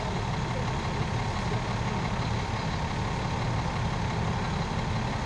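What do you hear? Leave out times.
Fire engine's diesel engine idling, a steady low rumble.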